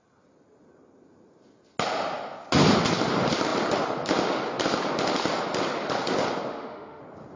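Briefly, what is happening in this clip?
Gunfire in a firefight.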